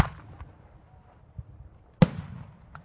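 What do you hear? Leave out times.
Professional aerial fireworks display.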